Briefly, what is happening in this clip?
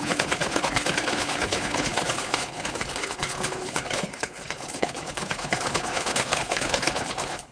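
Wire whisk beating gingerbread batter in a bowl by hand: a fast, continuous clatter of the wires working through the batter and against the bowl.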